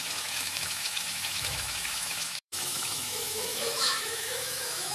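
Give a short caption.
Aloo kachori deep-frying in hot oil in a kadhai: a steady, crackling sizzle.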